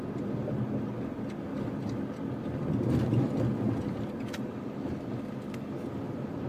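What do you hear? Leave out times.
Interior noise of a clean-diesel Mitsubishi Delica D:5 on the move: a steady low hum of engine and road noise.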